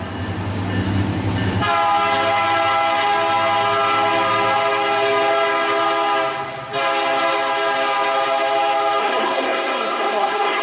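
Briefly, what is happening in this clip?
Norfolk Southern diesel freight locomotive's air horn sounding long, multi-note blasts as it approaches.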